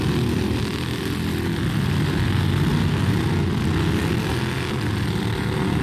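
Several riding lawn mower engines running at once, making a loud, steady sound of overlapping engine notes.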